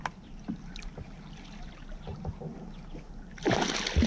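A hooked bass thrashing and splashing at the water's surface beside the boat as it is reeled in, a sudden loud splash about three and a half seconds in after a stretch of faint ticking.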